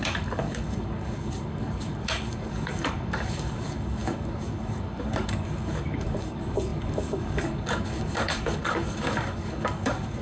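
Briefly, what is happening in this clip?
Hands pressing and patting raw ground beef into a loaf in a disposable aluminum foil pan: scattered small clicks and crinkles from the thin foil.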